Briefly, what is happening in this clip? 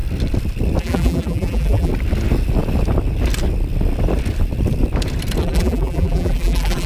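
Mountain bike riding fast down a dirt and gravel forest trail: wind rushing over the camera microphone and tyres rolling over dirt and stones, with frequent short knocks and rattles from the bike over bumps.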